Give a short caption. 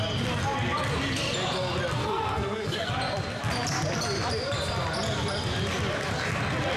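Several basketballs dribbled at once on a hardwood gym floor, a steady overlapping run of bounces, with voices talking in the hall behind.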